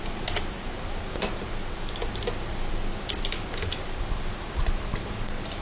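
Computer keyboard being typed on: faint key clicks coming singly and in small clusters of two or three.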